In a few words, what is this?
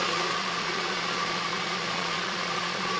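blender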